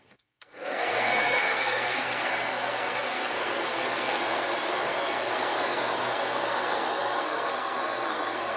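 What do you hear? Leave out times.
Hand-held hair dryer blowing.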